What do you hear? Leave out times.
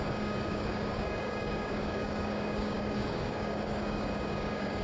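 FPV Raptor model plane's brushless electric motor and pusher propeller throttling up for takeoff, heard from on board.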